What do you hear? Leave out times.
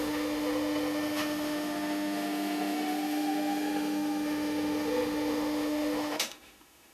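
Güde GMD 400 mini metal lathe running steadily with a constant whine, taking a thread-cutting pass.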